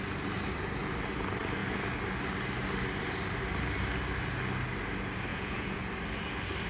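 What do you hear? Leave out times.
Helicopter running steadily: a constant engine and rotor drone with traffic noise beneath it.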